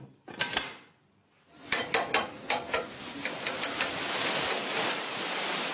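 Canal lock paddle gear: a run of sharp ratchet clicks as the paddles are wound up, followed by a steady rush of water pouring through the lock.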